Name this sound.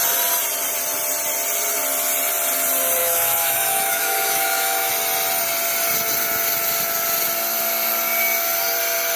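track saw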